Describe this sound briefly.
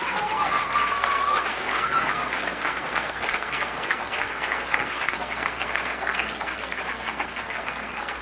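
Audience applauding steadily at the close of the ceremony.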